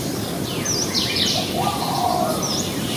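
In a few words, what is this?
birds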